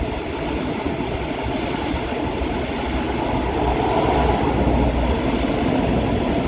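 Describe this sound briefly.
Double-deck regional express train passing on the line below.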